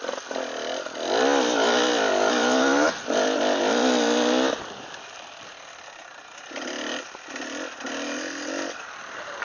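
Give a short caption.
Enduro motorcycle engine under way on a dirt trail, revving up and down with the throttle.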